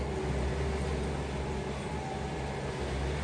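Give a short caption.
A steady, loud, low mechanical hum with several held tones, like a motor or engine running continuously.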